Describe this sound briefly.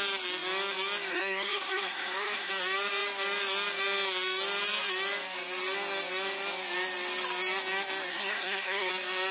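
Two petrol brush cutters running hard while cutting through grass and weeds, their engine pitch wavering up and down as the heads bite in and free up.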